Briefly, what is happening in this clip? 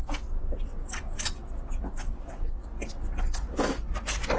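Close-miked chewing with many short wet mouth clicks and lip smacks from eating sushi, over a steady low hum.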